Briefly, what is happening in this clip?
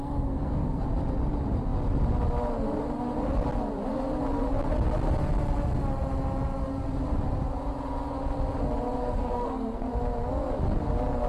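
Walkera Scout X4 quadcopter's motors and propellers whirring in flight, several tones shifting up and down in pitch, over heavy wind rumble on the onboard microphone.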